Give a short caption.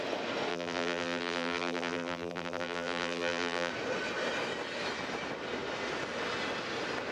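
Double-stack intermodal well cars rolling past on the rails: a steady, loud rumble and clatter of steel wheels on track.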